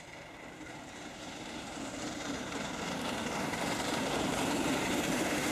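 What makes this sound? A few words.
steam train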